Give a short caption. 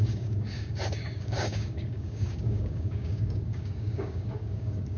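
Steady low rumble of a moving passenger train heard from inside its compartment.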